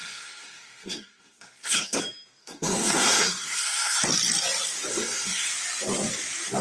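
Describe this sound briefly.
Electric power drill boring into a wooden door.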